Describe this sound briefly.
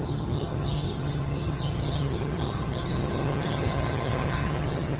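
Small birds chirping faintly in a quick, continual run of short high chirps, over a low steady background rumble.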